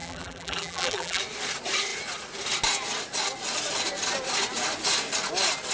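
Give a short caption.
Hand crosscut saw cutting through a log.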